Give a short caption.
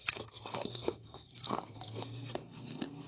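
Close-miked eating: crunching and chewing of a crisp, crumbly white food.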